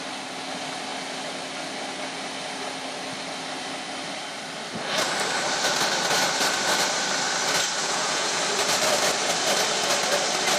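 Fire engines running at idle, a steady engine hum with a held low tone. About four and a half seconds in, a much louder rushing noise full of crackles takes over.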